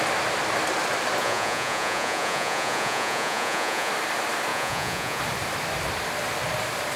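Drops of gram-flour batter frying in hot oil as boondi: a steady hissing sizzle that starts suddenly and holds evenly.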